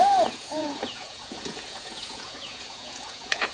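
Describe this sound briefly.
Small animals calling.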